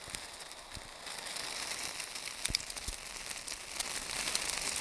Sound effects > Natural elements and explosions
start of smoking shish
tobacco, smoking, shisha